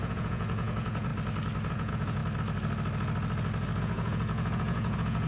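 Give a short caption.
Polaris ATV engine running at a steady, even pitch while towing two logs on a line through snow.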